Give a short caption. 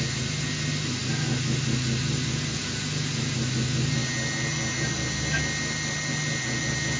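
Belt grinder running steadily, grinding the bevel of a knife blade held in a jig against the moving abrasive belt.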